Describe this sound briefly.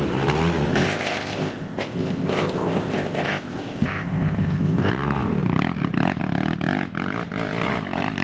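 Racing quad ATV engines revving and accelerating, several overlapping, their pitch rising and falling with the throttle.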